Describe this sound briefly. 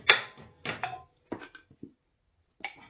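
Metal tools and parts clinking and knocking as they are handled.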